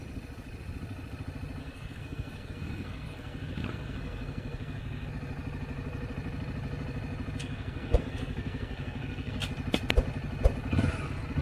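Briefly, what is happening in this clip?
Motorcycle engine running steadily on the move.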